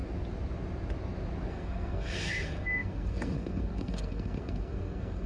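Steady low hum inside a car with the vehicle switched on. About two seconds in come a brief hiss and two short high beeps close together.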